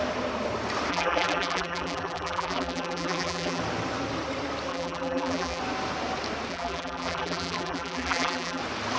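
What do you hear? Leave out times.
Pool water splashing and churning as a person is plunged under and lifted back up in a full-immersion baptism.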